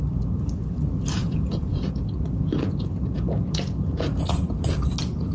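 A person chewing a mouthful of raw vegetable salad close to the microphone, with soft, irregular crunches.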